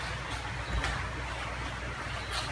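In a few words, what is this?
breathing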